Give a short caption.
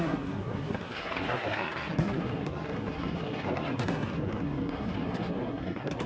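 Aerial fireworks display: a dense, continuous rumble of shells bursting, with sharp bangs and crackles scattered throughout.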